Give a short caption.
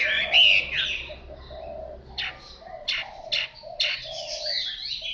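Chinese hwamei singing: long runs of loud, varied whistled phrases and fast trills, broken by short pauses, over a lower call repeated steadily underneath.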